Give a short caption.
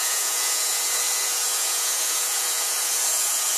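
Corded electric drill running steadily with a small grinding stone in its chuck, the stone rubbing along the steel edge of a kitchen cleaver to sharpen it. A steady motor whine under a continuous grinding hiss.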